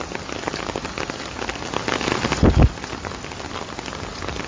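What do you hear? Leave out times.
Steady rain falling, mixed with muddy floodwater running over the ground, with a few dull thumps.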